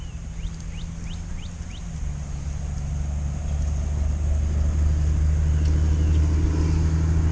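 Helicopter approaching: a low, steady rumble with a deep hum that grows louder from about two seconds in.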